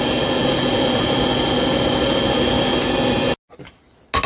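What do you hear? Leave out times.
Hammer blows on red-hot steel on an anvil, forging a knife blade: a steady run of sharp strikes with a short ring.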